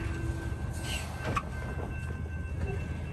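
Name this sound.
railroad crossing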